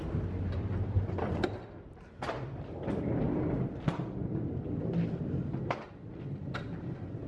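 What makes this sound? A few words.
rolling suitcase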